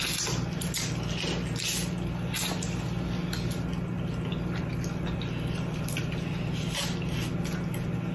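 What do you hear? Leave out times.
Snow crab legs being eaten: shells cracking and snapping in scattered sharp clicks, with wet squishing and chewing, over a steady low hum.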